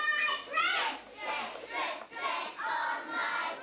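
A group of children's voices chanting in unison, in short high-pitched phrases of about a second each.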